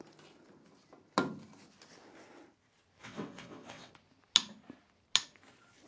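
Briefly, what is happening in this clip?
A hand wrench cracking loose the bolts that hold together the two sections of a Mini Cooper S engine block. Three sharp metallic snaps come as bolts break free.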